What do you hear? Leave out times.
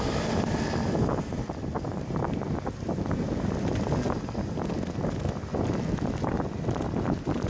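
Wind rushing and buffeting over a bicycle-mounted camera's microphone while riding, mixed with the running of motor scooters in traffic just ahead.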